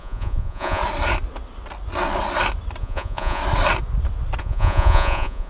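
A hand file rasping across the cutters of a Stihl chainsaw chain, sharpening it: five even strokes about a second and a half apart, each a short hiss.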